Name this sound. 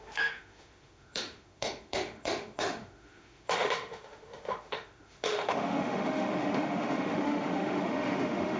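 hammer and drill press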